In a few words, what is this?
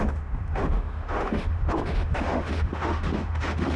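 footsteps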